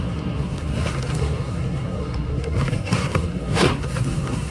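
Steady low rumble of store background noise, with a single sharp knock a little under four seconds in.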